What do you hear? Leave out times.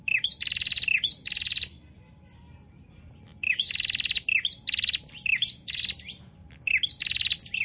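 Female prenjak, a small rufous-headed songbird, calling in repeated bursts of sharp, high chirps.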